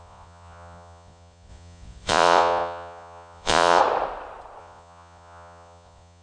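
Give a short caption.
Four shots from a 9mm Glock pistol, fired as two unhurried pairs.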